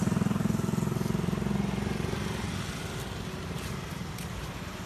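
A vehicle engine runs close by with a fast, even throb and grows steadily fainter over the few seconds.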